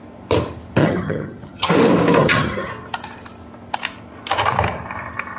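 Multimeter test probes and leads being handled and set down on a workbench: a couple of sharp clicks and knocks, a short clatter about two seconds in, then lighter scattered ticks and handling noise.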